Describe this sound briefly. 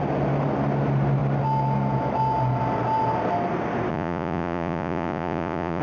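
Osaka Monorail train running: a steady rumble.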